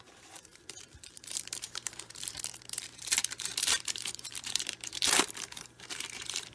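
Foil trading-card pack wrapper being torn open and crinkled by hand: a run of crackling rips and crumples starting about a second in, loudest around three and five seconds in.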